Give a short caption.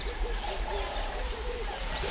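A chorus of wild animal calls.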